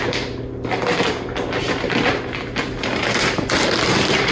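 Clear plastic packaging around a set of sheets crinkling and rustling in irregular bursts as it is handled.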